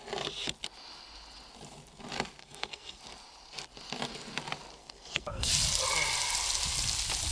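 A knife slicing seasoned catfish fillets on a paper plate, with faint taps and clicks. About five and a half seconds in, catfish strips frying in a pan over a campfire take over: a loud, steady, dense sizzle.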